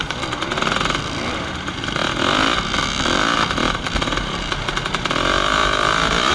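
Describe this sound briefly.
Dirt bike engine running and revving up and down, with water splashing, as the bike rides through a shallow, rocky river.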